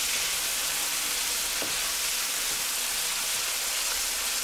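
Diced potatoes, bacon and onions frying in clarified butter in a pan: a steady sizzle, with a wooden spatula stirring through them.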